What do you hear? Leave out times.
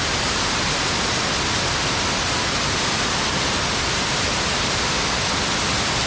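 Waterfall heard close up: a loud, steady rush of falling water.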